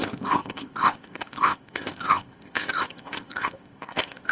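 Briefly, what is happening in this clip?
Close-miked crunching of thin fried vegetable crackers being bitten and chewed: a quick, irregular run of crisp crunches.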